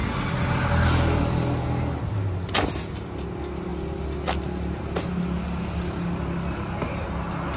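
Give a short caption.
Street traffic: motor vehicle engines running steadily.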